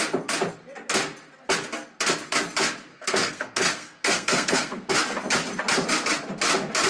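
A rapid, uneven run of sharp knocks and thuds, settling into a steady beat near the end, with voices under it.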